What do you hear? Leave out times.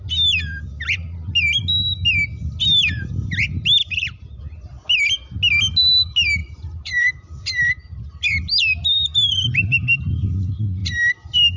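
Oriental magpie-robin (kacer) singing loudly.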